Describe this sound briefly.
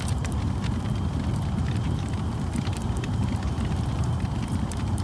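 Light rain falling on a tarp shelter, a steady hiss with scattered small ticks, mixed with a small wood fire burning in an earthen fire pit.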